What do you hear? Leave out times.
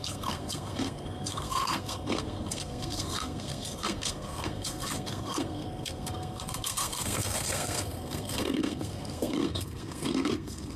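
Crushed ice being bitten and chewed close to the microphone: dense, irregular crunching and cracking.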